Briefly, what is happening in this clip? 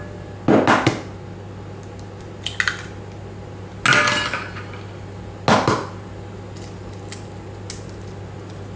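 Eggs being cracked for a batter.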